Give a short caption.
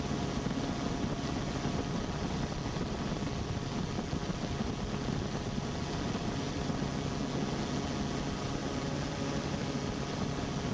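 Quicksilver MX ultralight's engine and propeller running steadily in level cruise flight, with a heavy wind rush over the open-cockpit microphone.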